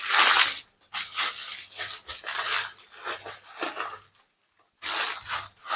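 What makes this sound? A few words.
cling film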